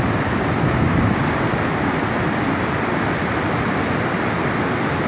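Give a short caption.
Tall waterfall plunging onto rocks, heard from close to its foot: a steady, loud rush of falling water and spray.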